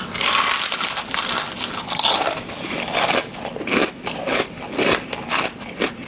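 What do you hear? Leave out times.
Crunching and chewing of a crispy deep-fried breaded pork cutlet (tonkatsu), a continuous run of crackly bites and chews of the crust.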